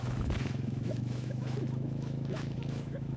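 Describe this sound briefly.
Dirt bike going down with two riders aboard.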